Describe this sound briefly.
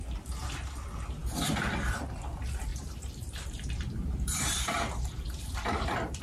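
A fork tossing wet spaghetti in a metal pot of sauce.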